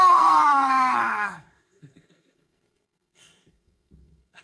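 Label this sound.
voice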